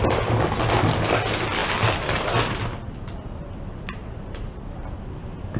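Rustling and crackling of stamps and cards being handled for about three seconds, then only a few faint taps.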